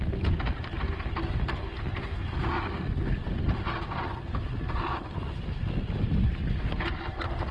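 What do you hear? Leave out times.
Mountain bike riding down a trail, heard from a camera on the bike or rider: a steady rumble of wind on the microphone and tyres on the ground.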